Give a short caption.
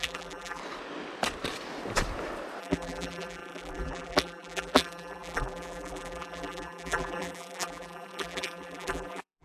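A hiker's footsteps crunching across snow, with sharp taps in between.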